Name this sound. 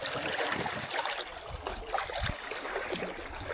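sea water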